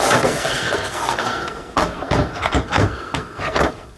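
Plastic front bezel and lens of a Corvette instrument cluster being set down onto the gauge panel: a soft rubbing scrape, then several light plastic clicks and knocks as it is pressed into place.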